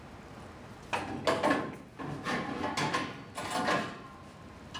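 Metal LP fuel cylinder knocking and scraping against a forklift's tank bracket as it is set down and turned to seat on the locating pin. A run of clatter starts about a second in and lasts about three seconds.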